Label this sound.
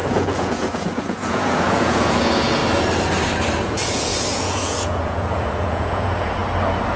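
train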